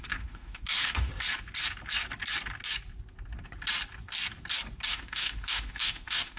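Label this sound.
ratchet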